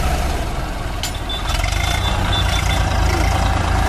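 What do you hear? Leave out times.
Swaraj 744 FE tractor's three-cylinder diesel engine running steadily as the tractor drives over rough ground, rising and falling a little in loudness.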